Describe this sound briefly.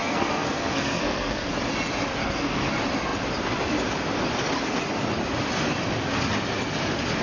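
Double-stack container cars of a freight train rolling past at speed: a steady rumble with the clatter of steel wheels over the rails.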